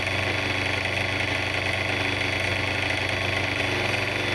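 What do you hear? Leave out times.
A big mixer running steadily with an even, unchanging machine hum.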